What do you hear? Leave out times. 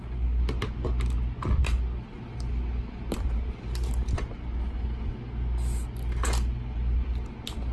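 Plastic highlighter caps clicking off and on and marker pens being handled, with felt tips swiping across notebook paper.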